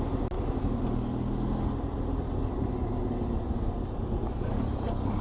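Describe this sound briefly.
Benelli TRK 502X's parallel-twin engine running steadily as the motorcycle cruises along the road.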